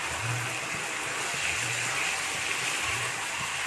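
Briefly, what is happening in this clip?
Chicken simmering in a pan of spiced liquid, a steady hiss, as grated coconut is stirred through it with a spatula.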